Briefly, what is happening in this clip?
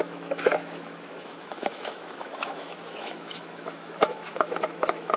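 Packaging crinkling and crackling as raw steak is pulled out of it by hand: a run of sharp crackles and rustles.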